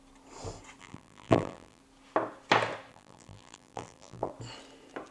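Yamaha bookshelf speaker cabinets being handled and set down on a wooden table: several knocks and bumps at uneven intervals, with softer rubbing between them.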